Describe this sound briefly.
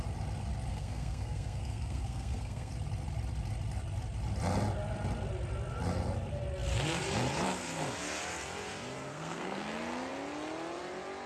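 Chevrolet Camaro engine idling with a low rumble at the starting line.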